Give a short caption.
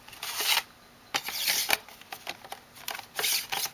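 Plastic makeup palettes handled and slid out of a stacked acrylic organizer: a few sharp clicks and taps mixed with short sliding, scraping swishes.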